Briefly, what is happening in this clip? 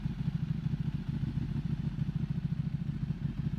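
Ducati 1299 Panigale's L-twin engine idling steadily through an aftermarket Arrow exhaust, without revving.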